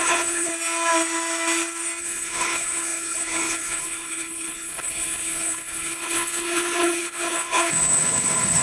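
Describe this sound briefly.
Handheld rotary tool with an abrasive bit grinding and polishing small steel parts of a pipe wrench, its motor whining steadily.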